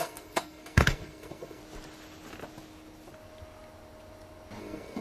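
A few sharp knocks in the first second or so, the loudest about a second in, then a faint steady hum that steps up in pitch about three seconds in.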